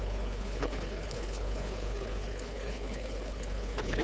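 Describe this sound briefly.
Caterpillar 428B backhoe loader's diesel engine running steadily while the backhoe arm digs, with a few short sharp knocks spread through.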